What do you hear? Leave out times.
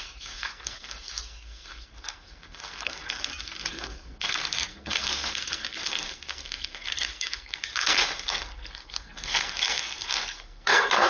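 Plastic packaging bags crinkling and rustling as they are handled and pulled open by hand: irregular rustles with a few sharp, louder crackles.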